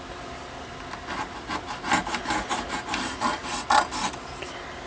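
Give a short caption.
A pencil scratching on a wooden handle scale, marking it through the holes in a machete tang.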